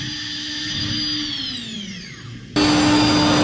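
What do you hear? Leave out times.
Mazak HCR-5000 machining center milling a metal block: the spindle turns a 50 mm face mill at 18,000 rpm with a steady high whine over cutting noise.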